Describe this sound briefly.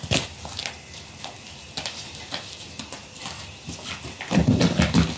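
Kitten playing on a rug: scattered soft thumps, scuffs and clicks of paws, body and a toy against the carpet.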